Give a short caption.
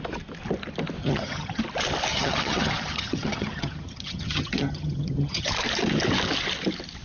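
Water splashing beside a kayak as a hooked snook thrashes at the surface and is scooped into a landing net.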